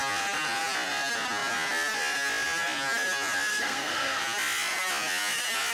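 Motorcycle engine buzzing at high revs while cornering at speed, its note rising gently as the bike accelerates, over a steady rush of wind noise, heard through a bike-mounted action camera.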